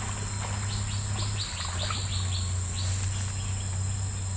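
Steady high insect drone, like crickets or cicadas, over a low steady hum. From about one to three and a half seconds in, a bird gives a quick run of short, falling notes.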